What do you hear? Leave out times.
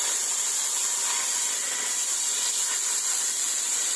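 Large circular saw blade on an engine-driven saw bench cutting through a tree branch, with a steady, loud high-pitched cutting noise over the running engine.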